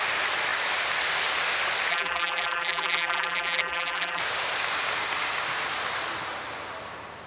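Crowd applauding, dying away over the last couple of seconds.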